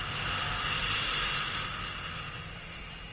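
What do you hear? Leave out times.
Suzuki SV650's 645 cc V-twin engine running under way, mixed with wind rushing over a helmet-mounted microphone.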